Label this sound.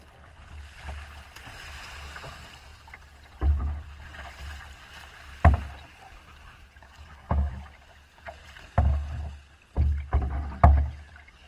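boat hull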